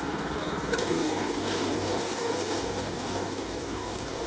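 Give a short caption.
Predator 212cc single-cylinder four-stroke engine with a partial Stage 1 kit, running steadily at speed on a go-kart, with wind rushing past.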